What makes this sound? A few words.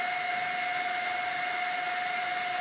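small electric fan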